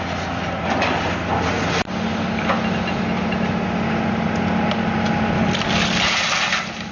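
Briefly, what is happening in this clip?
Komatsu hydraulic excavator's diesel engine running steadily while its grapple claw crushes into a Volvo 240 sedan.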